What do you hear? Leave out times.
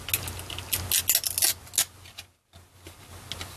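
Glossy trading cards handled by hand.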